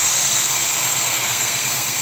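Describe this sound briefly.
454 big-block V8 idling steadily on a freshly rebuilt Edelbrock Quadrajet four-barrel carburetor.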